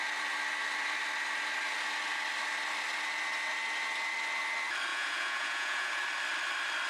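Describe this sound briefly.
Yonanas frozen treat maker's electric motor running as frozen fruit is pushed through it and comes out as soft-serve. The whine is steady and shifts a little in pitch as it goes.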